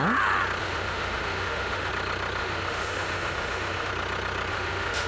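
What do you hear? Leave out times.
Engine idling steadily.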